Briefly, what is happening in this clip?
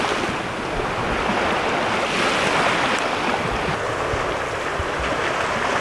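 Small waves of Lake Baikal washing onto the shore.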